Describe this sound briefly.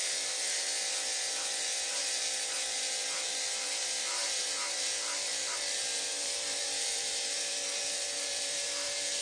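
Electric dog grooming clippers running steadily as they trim a dog's coat, with a continuous motor hum and high hiss.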